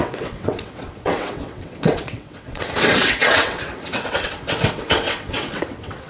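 Cardboard packaging being handled: scattered light clicks and a sharp knock about two seconds in, then about a second of rustling with a loud knock in the middle of it.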